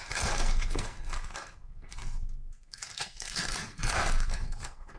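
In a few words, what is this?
foil wrapper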